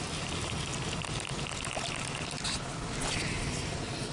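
Light handling noises: a run of small clicks and taps, one sharper click a little past halfway, then a brief rustle, over a low steady rumble.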